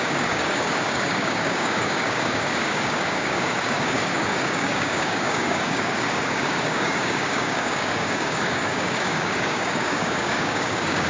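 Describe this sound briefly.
Muddy floodwater rushing over and around boulders in a rocky riverbed, a steady unbroken noise of churning water. The river is in flood from very heavy rain.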